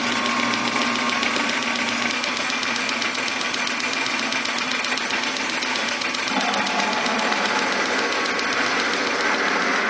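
Metal lathe running with a twist drill in the tailstock cutting into a spinning sleeve, later a 3/4-inch bit drilling a clearance hole: a steady mechanical rattle with a shift in tone about six and a half seconds in.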